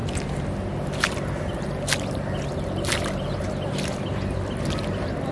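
Footsteps in sandals squelching through wet mud, about one step a second, over a steady low hum.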